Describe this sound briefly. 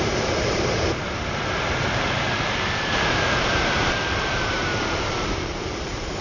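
Radio-controlled model jet's engine, heard from its onboard camera, whining over a steady rush. The whine glides up and down in pitch as the throttle is worked.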